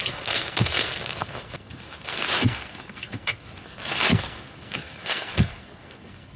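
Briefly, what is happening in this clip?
Close rustling and crackling of dry leaves and grass being pushed through by hand.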